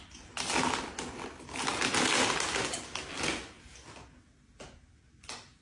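A crinkly plastic snack bag rustling and crackling as a hand rummages in it for chips, irregular and stopping about three and a half seconds in; a couple of faint ticks follow.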